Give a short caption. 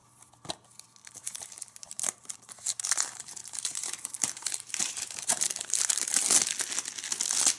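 Cellophane shrink-wrap being torn and peeled off a DVD case, crinkling, with a few sharp clicks.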